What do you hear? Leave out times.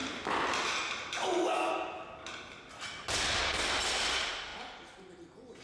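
A barbell loaded with bumper plates being lifted and dropped. The lifter yells and grunts through the pull and the catch.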